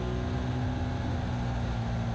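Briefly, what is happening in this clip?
BMW R1200GS flat-twin boxer engine under way, heard from on the bike.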